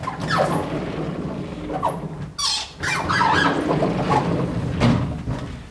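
Sliding blackboard panels run along their rails in two long, rough, squeaky pushes. A sharp thump about five seconds in is a panel hitting its stop.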